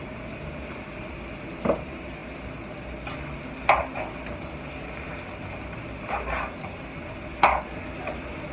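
A spoon knocking and scraping in a saucepan while stirring rice: a few sharp clinks about two seconds apart and a brief scrape midway, over a steady low hum.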